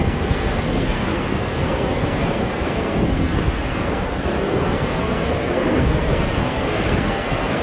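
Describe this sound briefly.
Pacific surf washing steadily onto a sand and cobble beach, with wind buffeting the microphone in a low, gusty rumble.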